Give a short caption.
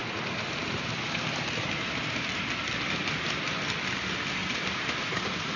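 OO gauge model trains running on the layout.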